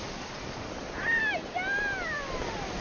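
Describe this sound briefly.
Surf breaking and washing up a sandy beach, a steady rushing noise.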